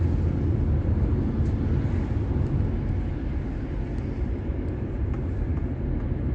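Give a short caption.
A car driving on city streets, heard from inside the car: a steady low engine and road rumble.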